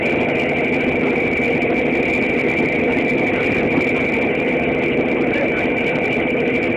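Ship's engine running steadily, heard on board as a loud, even drone with a constant high whine above it.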